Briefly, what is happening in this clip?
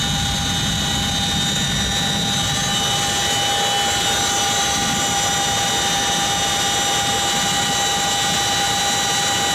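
CH-47 Chinook's twin turboshaft engines and tandem rotors heard from inside the cabin: a steady high turbine and gearbox whine over a dense low rumble.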